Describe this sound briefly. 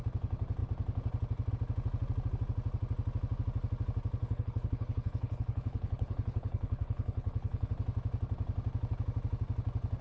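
Honda Foreman ATV's single-cylinder four-stroke engine idling steadily while the machine stands still.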